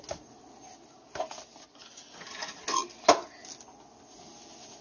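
A handful of short clinks and taps of a spoon against a mixing bowl as a teaspoon of salt is added to cookie dough, the loudest about three seconds in.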